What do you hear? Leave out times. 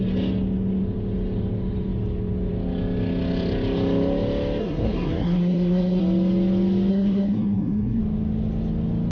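Dodge Challenger Widebody's Hemi V8 running at speed on a banked oval, heard from inside the cabin.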